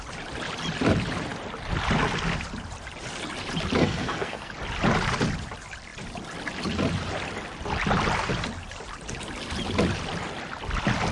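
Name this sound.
rowing boat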